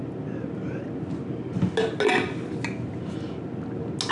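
Drinking from an insulated metal water bottle: a few quiet swallows, then a short, louder clatter near the end as the bottle is set down on the table.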